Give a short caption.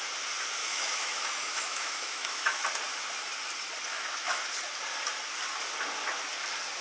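Chairlift machinery running at the bottom station while a chair is boarded and carries away.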